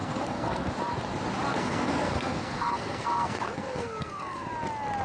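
Road and wind noise inside a moving car, with two short horn beeps about two and a half seconds in, then a siren that sweeps up quickly and glides slowly down near the end.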